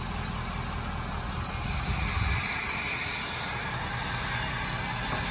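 Wind buffeting the microphone, an uneven low rumble that swells about two seconds in and eases off soon after.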